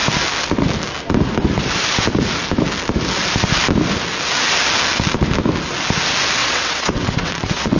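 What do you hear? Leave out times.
Fireworks display.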